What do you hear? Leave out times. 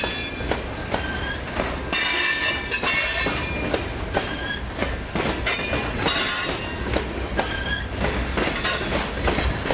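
Freight train cars rolling past on steel wheels, with a steady low rumble, clicking over rail joints, and high-pitched wheel squeal coming and going.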